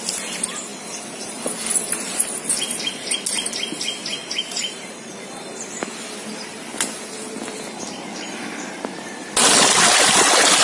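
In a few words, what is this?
water pipe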